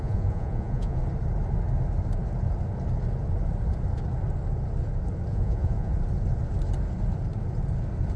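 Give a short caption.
Steady low rumble of vehicle, road and wind noise picked up by a dash camera's microphone behind a convoy of heavy snowplows, with a few faint ticks scattered through.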